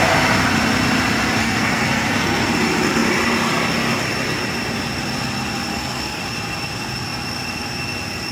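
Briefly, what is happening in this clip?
Engine noise of a motor vehicle passing by.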